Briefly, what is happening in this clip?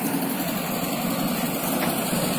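JCB 3DX backhoe loader's diesel engine running steadily while the backhoe arm and bucket work the ground.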